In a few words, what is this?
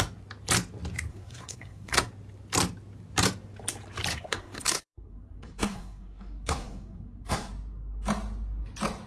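slime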